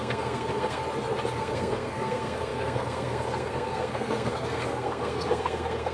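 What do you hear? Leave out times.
Eicher 485 tractor's three-cylinder diesel engine running steadily under load while a Soil King rotavator's spinning blades churn dry soil, a dense mechanical clatter with occasional sharp ticks.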